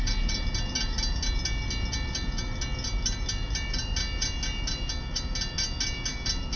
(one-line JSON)
{"title": "Canal St. crossing, Chicago IL - Metra railroad crossing, single locomotive pass", "date": "2009-08-21 17:38:00", "latitude": "41.89", "longitude": "-87.64", "altitude": "178", "timezone": "Europe/Berlin"}